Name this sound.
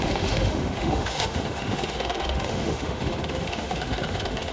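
tractor engine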